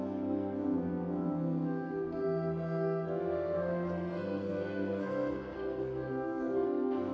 Lithuania, Utena, children rehearsal in the church
children chorus rehearsal in the church
14 January 2011